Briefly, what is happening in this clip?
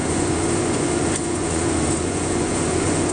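Steady mechanical hum of running shop equipment, with a couple of faint clicks as a locking-plier clamp and the metal handle parts are handled.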